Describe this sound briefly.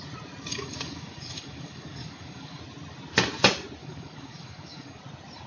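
Sharp clinks against a stainless steel cooking pot as chicken pieces are tipped in from a bowl.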